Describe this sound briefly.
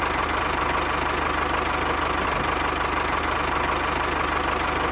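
Tractor engine running steadily at an even speed, with a fast knocking beat and a thin steady whine over it.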